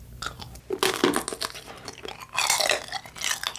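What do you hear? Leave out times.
Shine Muscat grape tanghulu being eaten close to the microphone: the hard sugar shell cracks and crunches in a long run of irregular bites and chews.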